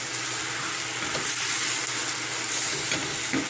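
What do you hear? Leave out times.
Chicken pieces sizzling in a hot skillet, stirred with a spatula that scrapes and knocks against the pan now and then.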